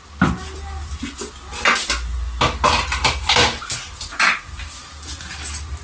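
Kitchenware being handled on a counter: about five sharp knocks and clacks of dishes and a plastic blender jar being picked up and set down, over a low hum.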